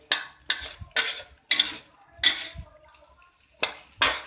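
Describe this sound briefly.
A spatula scraping and knocking against a frying pan as fried octopus and squid are stirred through chili sambal.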